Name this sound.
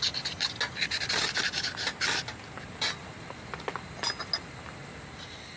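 insects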